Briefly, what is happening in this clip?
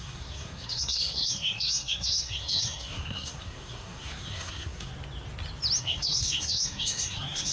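Cinereous tit (glatik batu) singing.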